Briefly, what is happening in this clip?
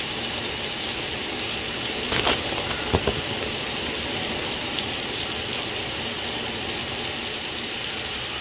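Steady rain falling during a thunderstorm, an even hiss.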